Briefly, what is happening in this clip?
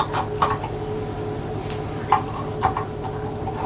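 Small, irregular metallic clicks and ticks of a screwdriver working the small screws out of a Ricohflex TLR camera's front panel, over a steady low hum.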